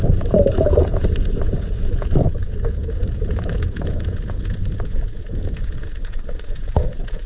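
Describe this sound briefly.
Water heard through an action camera's underwater housing.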